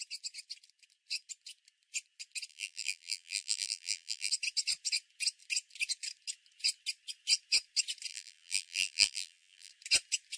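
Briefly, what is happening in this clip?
Beetle sound.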